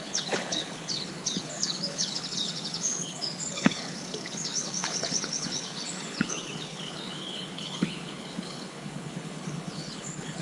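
Several songbirds singing, with short whistled phrases and fast trills overlapping throughout. A few sharp clicks stand out about four, six and a half and eight seconds in.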